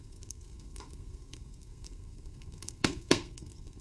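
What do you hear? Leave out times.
Wood logs burning in a fireplace: a steady low rumble of flames under sharp crackles and pops at irregular intervals.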